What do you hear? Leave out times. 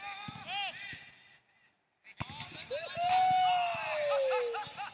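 People shouting and calling out.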